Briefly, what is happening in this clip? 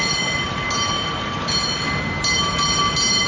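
San Francisco cable car running on its track, giving a steady high whine, with a higher squeal that cuts in and out, over a low street rumble.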